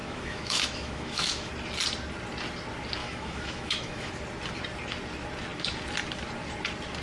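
A person chewing crispy fried chicken, with several short crunches and clicks spread out over a steady low hum.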